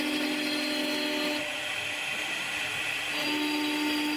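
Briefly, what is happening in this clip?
CNC wood lathe machining a turned wooden baluster.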